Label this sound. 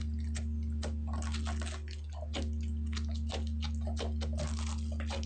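slime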